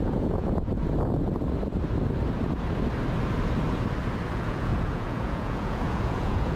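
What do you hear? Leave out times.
Steady city street noise: a low traffic rumble, with wind buffeting the microphone.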